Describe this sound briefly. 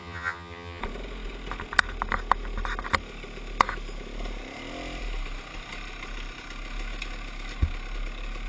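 Dirt bike engine being ridden on rough single track, its revs rising and falling with the throttle. Scattered sharp knocks and clatter run through it.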